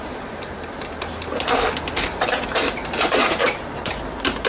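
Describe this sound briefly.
Small clicks and rattles of the sheet-metal bracket, screws and chassis parts of a Sony PMW-EX1 camcorder being handled during disassembly.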